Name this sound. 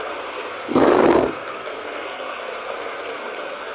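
noise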